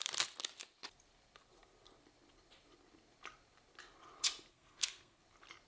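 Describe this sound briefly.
Close-up eating of a chocolate-coated coconut bar.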